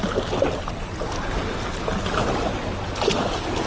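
Water sloshing and splashing against jetty rocks as a hooked speckled trout is brought to the rocks, with scattered small ticks and one sharp click about three seconds in.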